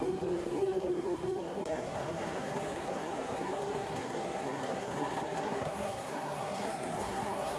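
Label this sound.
lathe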